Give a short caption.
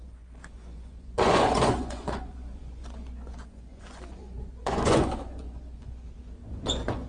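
Metal clatter of aluminum baking pans being slid onto oven racks.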